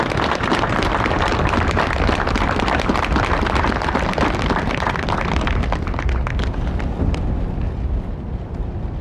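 Audience applauding outdoors, the clapping thinning out and fading about halfway through, over a low wind rumble on the microphone.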